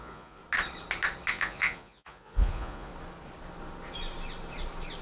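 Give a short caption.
A quick run of about six sharp clicks.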